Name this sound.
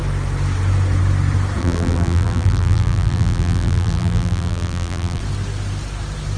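rain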